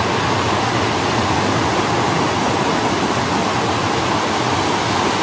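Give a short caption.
Ocean surf breaking and washing up a sandy beach, a steady, unbroken rush of noise.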